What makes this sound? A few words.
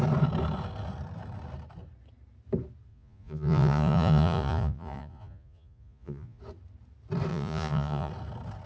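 sharpening stone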